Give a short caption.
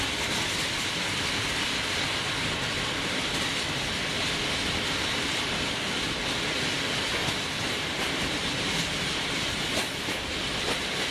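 Freight train of high-sided open wagons rolling past close by: a steady rumble of steel wheels on the rails, with occasional clacks over rail joints.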